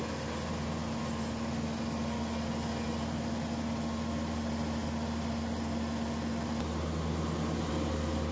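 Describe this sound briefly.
Bobcat S770 skid-steer loader's diesel engine running steadily as the machine moves hay bales.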